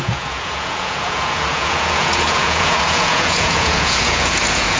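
Yamaha Aerox scooter's single-cylinder four-stroke engine idling with a fast, even putter, then cutting off a fraction of a second in. After that comes a steady low rush that slowly grows louder.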